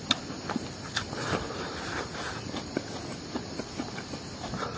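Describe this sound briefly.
Close-up eating sounds: a person chewing and smacking a mouthful of rice and smoked pork.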